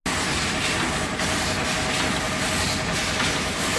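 Bottle packing and capping machine running, a steady mechanical din with a faint steady tone and a surge of hiss about twice a second.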